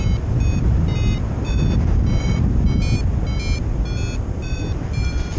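Paragliding variometer beeping about twice a second, the pitch shifting from beep to beep as it signals climbing in lift. Wind rushes steadily over the microphone underneath.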